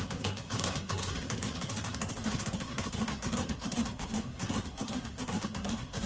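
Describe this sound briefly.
Turbocharged LS V8 running steadily with a pulsing exhaust note, the exhaust dumping straight out through a short pipe in the hood.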